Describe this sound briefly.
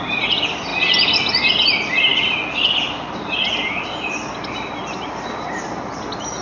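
European goldfinch singing.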